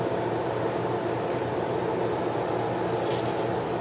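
A steady low hum of background machine noise, with a few faint, soft rustles of paper stickers being handled on a planner page about halfway through and near the end.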